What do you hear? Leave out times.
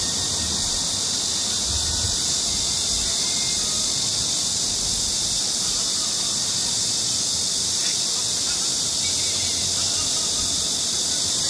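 Steady, unbroken high hiss of a chorus of insects.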